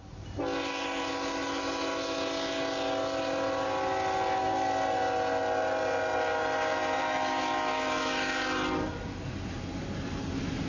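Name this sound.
freight train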